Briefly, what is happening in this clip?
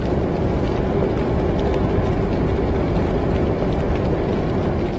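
Steady, even low rumble of a background ambience track, with no distinct events.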